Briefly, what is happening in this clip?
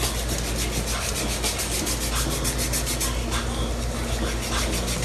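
A foot file rasping back and forth over the sole of a foot in quick, regular strokes, filing off dry, crusty skin during a pedicure. A steady low hum runs underneath.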